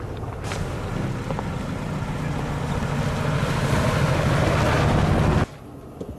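Wind rushing across the microphone. It swells over about five seconds and then cuts off suddenly.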